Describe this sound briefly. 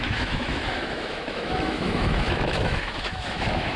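Wind rushing over the camera microphone as a mountain bike descends at speed, with its tyres rumbling and knocking over loose rock and dirt.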